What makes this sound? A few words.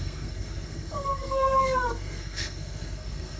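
cat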